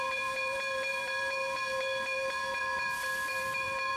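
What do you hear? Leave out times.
Steam locomotive No. 98, a 4-4-0, standing with steam hissing steadily.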